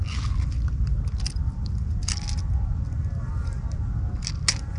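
Fishing pliers clicking and scraping as they work a hook out of a fish's mouth: scattered short, sharp clicks, over a steady low rumble.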